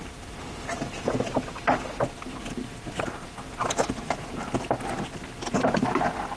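Handling noise from tying a knot in a recoil starter rope: the cord rubbing and the plastic starter housing clicking and knocking lightly, with sharper knocks about two seconds in and again near six seconds.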